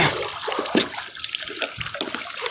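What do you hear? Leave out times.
Water splashing and dripping as a sunken bicycle is hauled up out of the water on a grappling hook and rope.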